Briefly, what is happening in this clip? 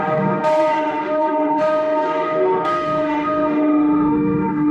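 Four church bells cast by Emil Eschmann in 1967, tuned E-flat, G, B-flat and C, swinging in full peal, heard close up in the belfry.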